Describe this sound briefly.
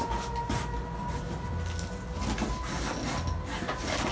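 A box cutter slitting packing tape on a cardboard box, giving scattered sharp clicks and scrapes.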